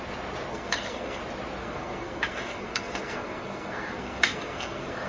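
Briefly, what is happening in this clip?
Steel spoon scraping and clinking against a stainless steel thali plate as it scrapes up the last of the curry in one compartment.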